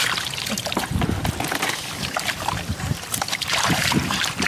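Shallow muddy water sloshing and splashing as a plastic basket is scooped through it, with water trickling out through the basket's mesh. The splashes come irregularly, short and uneven.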